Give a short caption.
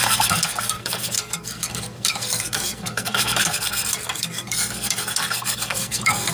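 Wire whisk beating milk and cream in a stainless steel saucepan to work in cinnamon, a rapid, continuous scratchy rattle of the wires against the pan.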